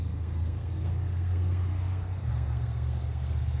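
Insects chirping in an even pulse, about three chirps a second, over a louder low rumble that steps up in pitch about halfway through.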